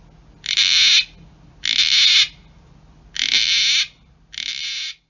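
Gang-gang cockatoo giving four short, harsh, scratchy calls just over a second apart, the last one fainter.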